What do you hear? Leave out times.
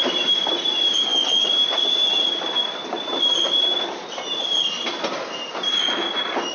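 Freight cars rolling slowly past, their steel wheels squealing against the rail in high, wavering tones, with occasional clunks.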